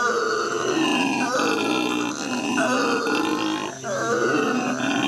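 Black howler monkeys howling: a loud, continuous run of deep roars that rise and fall in pitch, broken only briefly just after the start and again about three and a half seconds in.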